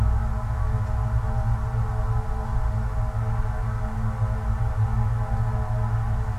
Utena, Lithuania, inside construction
small omni mics in abandoned metallic tube